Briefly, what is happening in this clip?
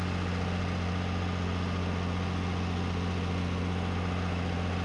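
John Deere 3350 tractor's diesel engine running at a steady speed as the tractor drives along, a loud, even low drone.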